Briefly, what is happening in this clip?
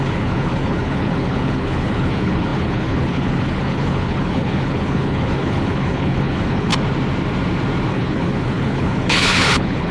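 Ultralight aircraft's engine and propeller droning steadily in cruise flight.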